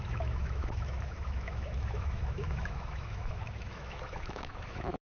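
Shallow stream trickling over stones, a steady water noise with a low rumble under it and a few sharp clicks, the loudest a little before the end. The sound cuts out to silence just before the end.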